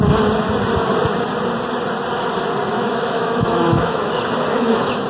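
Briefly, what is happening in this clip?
Honey bees buzzing at a hive entrance: a steady hum of many bees, with a few brief louder buzzes as single bees fly close by.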